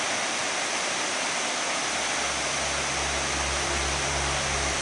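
Waterfall rushing: a steady hiss of falling water. About one and a half seconds in, a low pulsing rumble joins underneath.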